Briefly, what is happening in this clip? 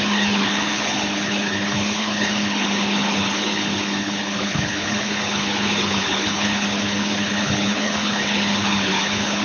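Shark NV380 upright vacuum cleaner running steadily on carpet: a constant motor hum under a rush of suction, shifting slightly in tone as it is pushed back and forth, with a few brief clicks.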